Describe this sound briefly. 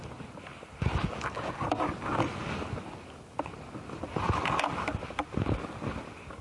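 Irregular knocks, clicks, scrapes and rattles of a broken electric garden shredder's hopper cover being worked loose by hand; the shredder's motor is not running.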